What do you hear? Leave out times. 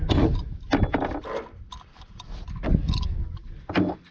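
Gloves and hand tools being handled on a pickup truck bed: rustling and knocks with a couple of sharp clicks, over wind rumbling on the microphone.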